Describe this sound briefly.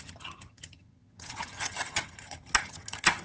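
Clear plastic packaging being crinkled and handled as a figure and its base are unwrapped. There are long stretches of dense crinkling.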